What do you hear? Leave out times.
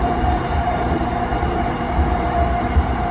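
Cabin running sound of a JR East E233-5000 series electric commuter train at steady speed: a continuous rumble of wheels on rail, with a whine held at one pitch throughout and a few faint knocks.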